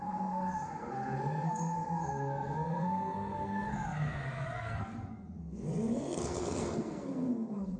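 Drift cars sliding around a track: engines revving up and down with sustained tyre squeal. About six seconds in, an engine climbs sharply in pitch under hard acceleration amid a hiss of spinning tyres.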